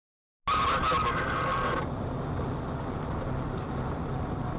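Silence, then the sound cuts in abruptly about half a second in: a vehicle's steady driving noise picked up by a dashcam inside it, with engine and road rumble running evenly.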